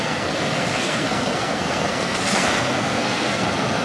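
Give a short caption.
Steady rush of water flowing at a dam, with wind on the microphone.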